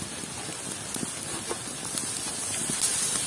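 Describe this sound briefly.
Knife cutting on a wooden cutting board: a few scattered sharp taps.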